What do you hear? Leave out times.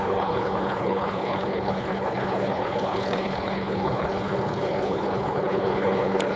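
Hughes 500E (MD 369E) helicopter in a low hover, its Allison 250 turboshaft engine and rotors running steadily, with slight swells in loudness.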